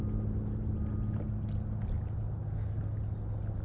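Fishing kayak under way while trolling: a steady low hum with water washing along the hull.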